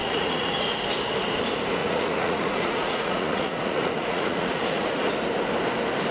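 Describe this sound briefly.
A New York City Subway train of the R143/R160 type, running not in service, approaches through the tunnel and runs through the station without stopping, with a steady rumble of steel wheels on the rails.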